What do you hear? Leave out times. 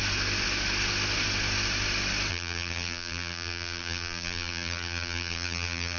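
Outboard motor running steadily under way, a constant low hum over a steady rush of water and wind noise.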